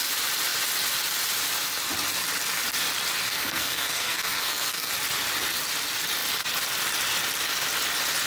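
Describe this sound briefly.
Jumbo shrimp sizzling as they sauté in oil in a frying pan: a steady high hiss.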